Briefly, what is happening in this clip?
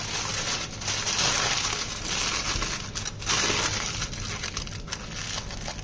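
Aluminium foil crinkling and crackling as hands fold and crimp it tightly around a potato.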